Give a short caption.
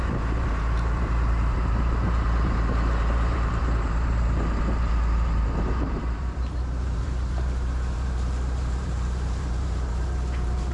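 Fishing boat's engine running steadily under way, a low drone with the rush of the wake.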